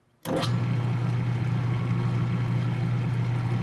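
Metal lathe switched on about half a second in, then running at steady speed with a steady hum, the cast iron valve body turning in the chuck.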